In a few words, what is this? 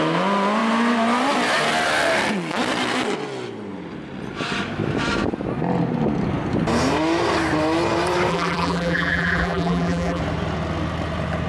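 race car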